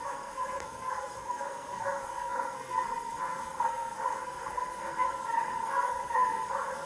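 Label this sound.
hunting horn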